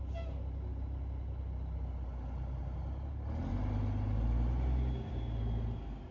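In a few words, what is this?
truck engine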